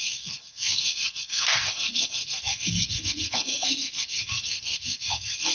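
Marker pen rubbing across a whiteboard in quick, even strokes as words are written, with one sharp tap a little under one and a half seconds in.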